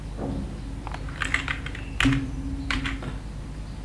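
A few separate keystrokes on a computer keyboard, typing a short search term.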